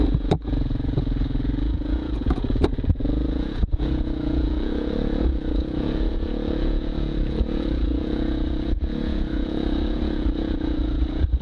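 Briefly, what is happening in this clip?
Husqvarna FE250 four-stroke single-cylinder enduro motorcycle running along a rough trail, its engine note rising and falling with the throttle. Frequent sharp knocks and clatter come from the bike over rough ground.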